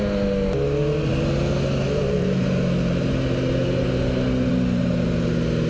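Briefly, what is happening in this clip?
Suzuki Hayabusa's inline-four engine under way.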